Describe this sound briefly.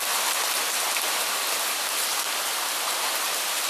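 Steady rain ambience: rain falling, with many short sharp drop ticks scattered through it.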